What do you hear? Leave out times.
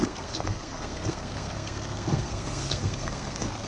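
Heavy rain pelting a car's roof and windshield, heard from inside the car: a steady hiss with many separate drops tapping.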